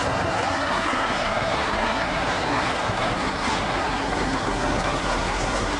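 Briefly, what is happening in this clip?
Diesel engines of several heavy trucks running close by, a loud steady drone, with a few short knocks scattered through it.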